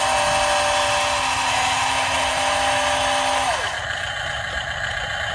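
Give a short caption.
Radio-controlled toy dump truck's small electric motors running.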